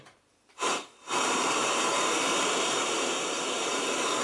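Sharp GF-305SB boombox radio switched on: a click, a short burst of noise just before a second in, then loud, steady hiss of an untuned FM radio from its speakers, before a station is tuned in.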